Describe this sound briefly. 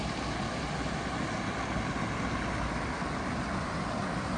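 Many fountain jets splashing into a pool.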